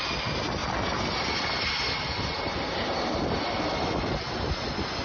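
Fighter-jet engine noise, a steady rushing without clear tones, mixed with wind buffeting the microphone in a few gusts.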